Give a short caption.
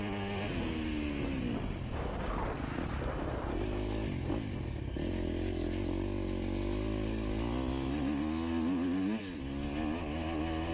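Dirt bike engine being ridden hard on a motocross track, heard close up from the bike. The revs climb and drop again and again as the rider opens and closes the throttle through the gears.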